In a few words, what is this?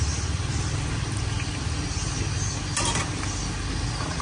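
frying pan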